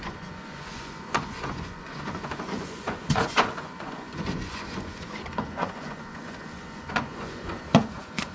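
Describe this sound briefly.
Quail eggs being lifted out of a plastic turner rack and set down on an incubator's wire mesh floor: scattered light clicks and taps at irregular intervals, a few sharper ones, over a faint steady hum.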